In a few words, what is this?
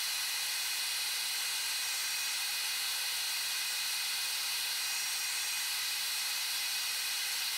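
hiss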